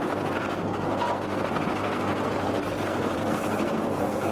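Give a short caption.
A machine running steadily, a dense, even mechanical noise with a faint low hum.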